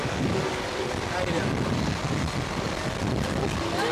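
Wind rumbling across the microphone of the ride capsule's onboard camera, with indistinct voices underneath.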